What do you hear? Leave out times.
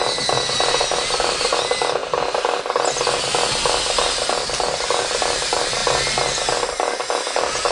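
Small electric motors and gearboxes of radio-controlled scale construction machines working: a steady whir with a whine that rises and falls, over a dense, fast rattle of gears.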